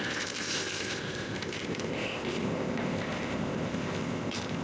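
Crinkling and crackling of a small packet wrapper being handled and opened: a quick flurry of sharp crackles in the first second, then a few single crackles later, over a steady background hum.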